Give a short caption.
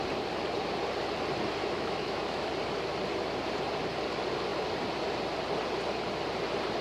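A fast, shallow river rushing over a rocky riffle: a steady, even rush of water with no breaks.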